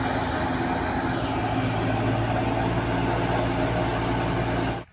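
Tractor-driven wheat thresher running at full speed, with the Fiat 640 tractor's engine under it, as wheat straw is fed in and chaff is blown out. The steady loud machine noise cuts off abruptly about five seconds in.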